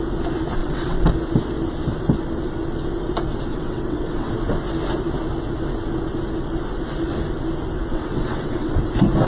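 Steady electrical hum with a high hiss underneath, with a few faint clicks and rustles as ribbon and deco mesh on a wreath are handled.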